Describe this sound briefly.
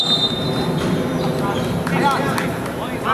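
Footballers shouting to each other across a pitch.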